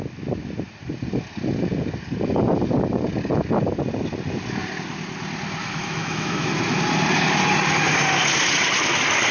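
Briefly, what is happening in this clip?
A passenger train passing at speed.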